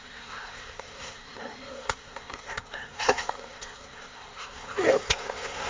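A flock of geese honking overhead, many short calls that grow louder and more frequent near the end, with a couple of sharp clicks in between.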